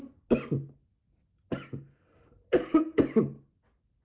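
A man's coughing fit: about six sharp coughs in two runs, with a faint breath between them. The coughing comes from smoking a King Palm smoke.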